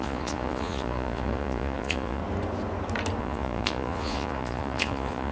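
Close-miked eating sounds: a person chewing and smacking food by hand, with scattered sharp wet clicks from the mouth and lips. A steady low hum runs underneath.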